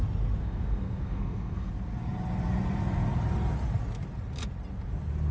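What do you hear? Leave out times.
Cabin of a 1951 Pontiac FleetLeader Deluxe on the move: steady low engine and road rumble, with a few brief knocks along the way.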